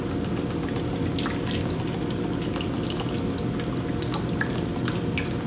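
Coconut water poured from a carton into a bowl of fresh fruit, a faint trickle with small scattered drips and splashes.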